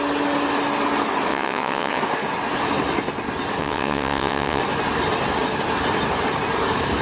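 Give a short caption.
Express train's coaches rushing past at about 110 km/h, with the clickety-clack of wheels over rail joints.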